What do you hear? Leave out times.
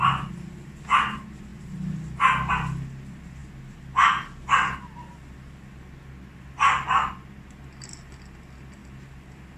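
A dog barking in short bursts, often in twos or threes, about fifteen times.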